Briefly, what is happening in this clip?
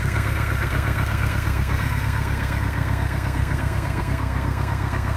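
Kawasaki Z1 900's air-cooled 903 cc inline-four idling steadily.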